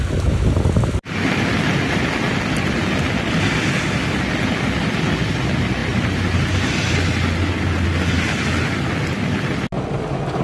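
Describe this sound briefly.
Heavy cyclone rain pouring down steadily.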